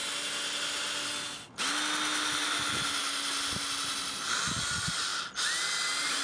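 Cordless drill running steadily as its bit bores holes through hardwood knife-handle scales. The whine drops out suddenly twice, about one and a half and five and a half seconds in, and starts up again each time.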